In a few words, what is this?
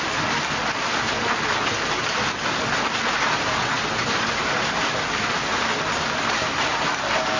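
amusement ride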